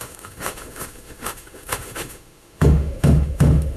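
Kitchen knife cutting off a zander's head on a wooden cutting board: a run of small crunching clicks as the blade works through scales and bone, then, in the last second, several heavy thumps as the blade is driven through the backbone into the board.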